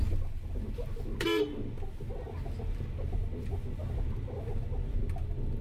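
A short car horn toot about a second in, over a steady low rumble of road traffic.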